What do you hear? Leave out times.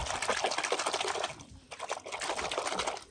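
Muddy water in a plastic bucket sloshing and splashing in quick strokes as a plastic toy car is swished and scrubbed under the surface by hand. It comes in two bursts.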